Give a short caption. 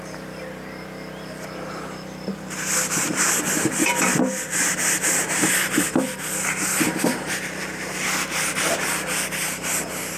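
Paper towel rubbing a thin coat of oil over the outside of a cast-iron Dutch oven before seasoning.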